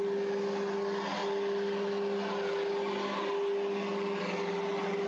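Steady mechanical drone: a constant humming tone over a broad, even rush of noise, like a running engine or machinery.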